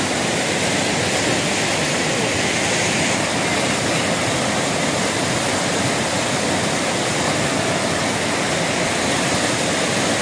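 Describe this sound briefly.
Muddy floodwater of a river in flash flood rushing and churning past, a steady unbroken noise of rushing water.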